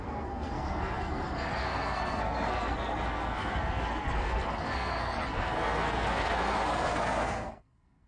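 Steady road noise of a car driving at speed: tyre roar on asphalt and wind rush with a low rumble, plus a faint high whine that glides slowly down in pitch. It begins and ends abruptly, growing a little louder near the end.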